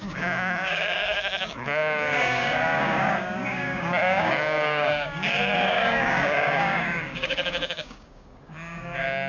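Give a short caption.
Goats bleating again and again, several calls following close on one another, each with a wavering pitch.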